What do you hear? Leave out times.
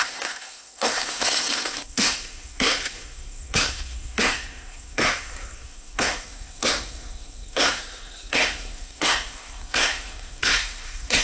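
Machete chopping wooden branches.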